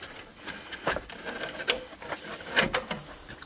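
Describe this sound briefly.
Footsteps crunching and rustling through dry grass and debris.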